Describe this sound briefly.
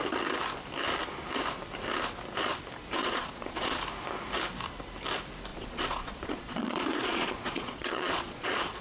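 A person chewing hot wasabi rice crackers.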